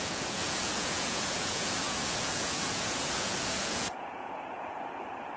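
Rushing roar of a river in flood, its fast brown current churning in rapids: a dense, even noise. About three and a half seconds in, the hiss cuts off abruptly, leaving a quieter, duller rumble.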